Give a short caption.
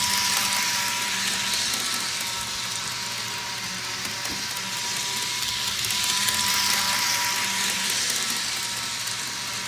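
Bachmann HO scale model train running around a small oval of track: a steady high motor whine over the rush of its wheels on the rails.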